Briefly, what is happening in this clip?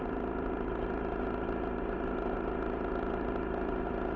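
Corven Triax 150 motorcycle's single-cylinder four-stroke engine running steadily under way.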